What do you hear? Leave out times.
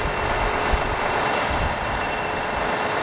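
Heavy-haulage lorry's diesel engine idling steadily, with a steady high whine over it.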